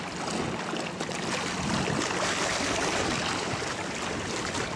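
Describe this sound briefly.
High-speed passenger ferry passing: its wake and the water rush in a steady noise over a faint low engine hum, with gusts of wind buffeting the microphone.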